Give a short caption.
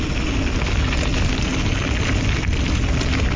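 Mountain bike being ridden on a dirt trail, heard from a camera mounted on the bike or helmet: a steady rumble of tyres over dirt and stones mixed with wind on the microphone, and frequent small rattles and clicks from the bike.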